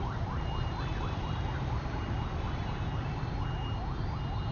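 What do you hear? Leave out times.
Dense motorbike and scooter traffic: a steady low rumble of many small engines.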